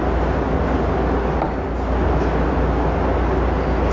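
An engine running steadily, with one sharp click about one and a half seconds in.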